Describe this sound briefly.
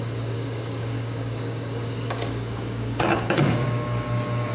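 Microwave oven running with a steady low hum. Three sharp pops break through it.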